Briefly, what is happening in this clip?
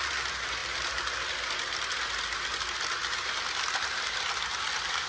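Lionel LionChief O-gauge model train with three powered locomotives running past.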